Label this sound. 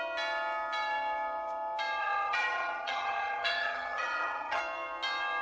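bells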